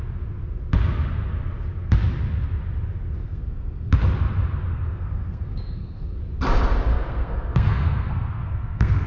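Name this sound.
basketball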